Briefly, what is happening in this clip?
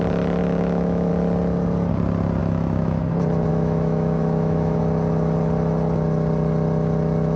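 Yamaha XSR700's 689 cc parallel-twin running through an Akrapovic carbon full exhaust with the dB killer removed, cruising at highway speed. The exhaust note holds steady and sags slowly.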